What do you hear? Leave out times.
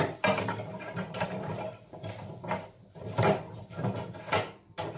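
Clanks and knocks of square metal pipe being handled and set into the steel vise of a cut-off saw, with the vise clamp being worked.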